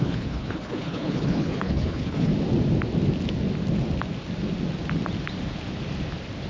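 Thunder rumbling low and steady in light rain, with a few sharp single drops ticking now and then.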